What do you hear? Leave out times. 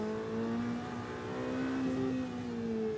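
A Ferrari 488 Challenge Evo's twin-turbo V8 at race pace, heard from inside the cockpit. It pulls hard through the gears.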